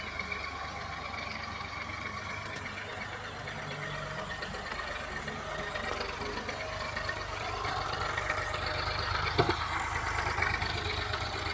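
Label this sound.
tractor engine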